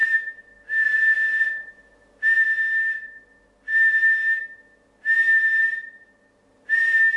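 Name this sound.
whistling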